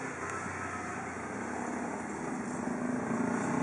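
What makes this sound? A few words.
vehicle engine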